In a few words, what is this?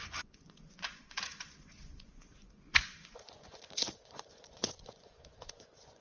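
hand saw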